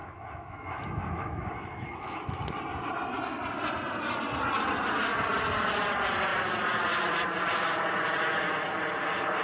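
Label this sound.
model jet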